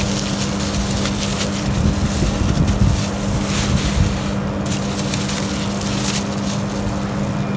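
Steady low electrical-sounding hum with a rough low rumble under it, and brief patches of hiss now and then.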